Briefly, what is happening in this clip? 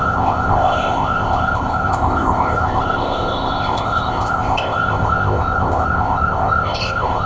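An emergency vehicle's siren in a fast yelp.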